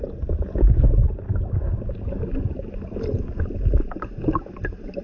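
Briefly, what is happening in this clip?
A scuba diver breathing through a regulator underwater.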